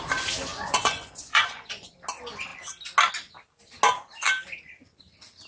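Hand-eating from a steel plate: a few sharp clinks of the hand against the metal plate while rice is mixed and scooped, spaced irregularly, with the loudest about a second and a half and three and a half seconds in.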